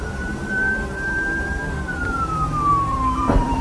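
Emergency vehicle siren wailing: one slow sweep, holding high and then falling steadily in pitch, over a low traffic rumble. A short thump about three and a half seconds in.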